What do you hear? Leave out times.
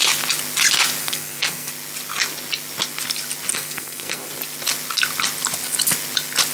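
Close-miked eating: a person biting and chewing crisp raw vegetables, with many small crunches and wet mouth clicks.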